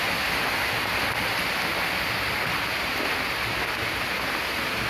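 Man-made park waterfall: a steady rush of falling water, even and unbroken.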